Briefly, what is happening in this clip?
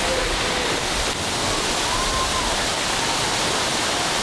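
Steady rushing of the Pliva waterfall, its water pouring down into the river pool.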